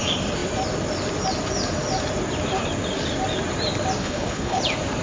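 Forest ambience of birds calling: runs of short falling whistles, then one longer falling whistle near the end, over a steady high-pitched insect drone. A soft low note repeats about every two-thirds of a second throughout.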